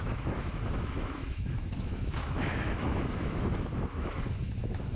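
Wind rushing over the microphone of a mountain biker's camera at speed, over the rumble of knobby tyres rolling on a packed-dirt trail and short knocks and rattles as the bike goes over bumps.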